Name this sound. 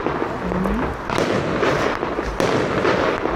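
fireworks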